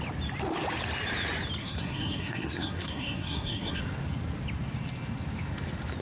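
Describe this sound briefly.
Sounds of playing a hooked grass carp on rod and reel: short bursts of reel noise and splashing in the water.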